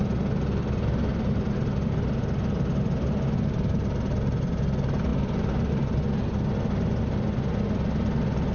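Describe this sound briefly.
Bell helicopter in forward flight, its engine and rotor running steadily, heard from inside the cockpit.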